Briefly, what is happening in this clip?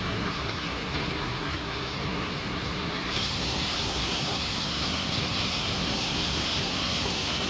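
Mountain stream rushing over rocks below a small waterfall, a steady rushing of water.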